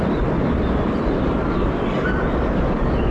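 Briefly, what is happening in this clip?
Steady wash of ocean surf with faint bird calls.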